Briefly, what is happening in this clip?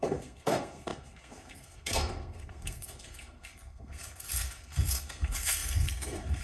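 Footsteps thudding up a flight of stairs, with keys jangling at the walker's belt.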